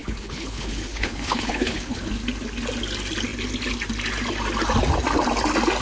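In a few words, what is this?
running water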